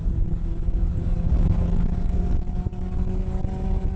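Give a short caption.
Datsun 2000 roadster's 2.0-litre four-cylinder engine running hard at racing speed, heard from inside the open cockpit.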